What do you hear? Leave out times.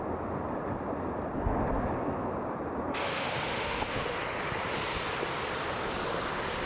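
A small mountain waterfall rushing over rocks close to the microphone, a loud, steady rush of water.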